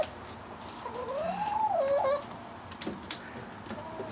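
Backyard hens calling: a short drawn-out call at the start and a longer one that rises and falls about one and a half seconds in. A few sharp snaps come from rubber bands being stretched around a watermelon.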